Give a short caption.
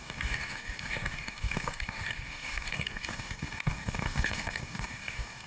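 Mountain bike ridden over a dirt trail: a steady low tyre-and-frame rumble with frequent irregular clicks and rattles as the bike jolts over roots and bumps.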